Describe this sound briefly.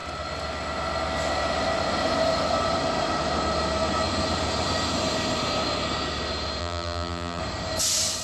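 A locomotive-hauled train, an LNER Class 91 and its Mark 4 coaches dragged by another locomotive, runs in and passes close by. It grows loudest as the locomotive comes past.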